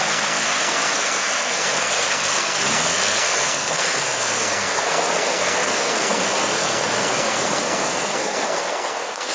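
Loud, steady rushing noise with a Suzuki Samurai 4x4's engine faintly underneath as it drives off-road down a muddy track; the engine's revs rise and fall about halfway through.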